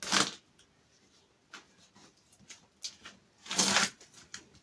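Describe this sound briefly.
A long cardboard box being handled and opened: irregular bursts of cardboard and packing tape scraping and rustling.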